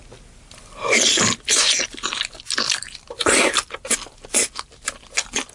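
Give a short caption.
Close-miked mukbang eating sounds.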